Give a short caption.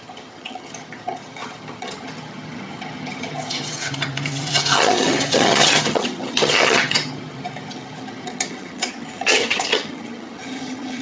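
Blue painter's tape being peeled off the edges of a cradled wood panel and crumpled, an X-Acto knife lifting the stuck bits.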